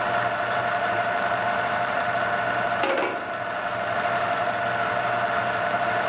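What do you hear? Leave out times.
Caterpillar 651B scraper's diesel engine idling steadily, with a constant whine over the engine note.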